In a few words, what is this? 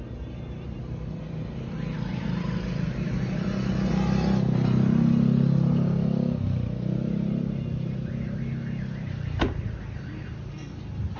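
vehicle engine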